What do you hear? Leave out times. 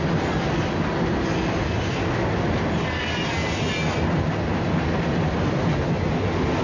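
Freight train rolling past.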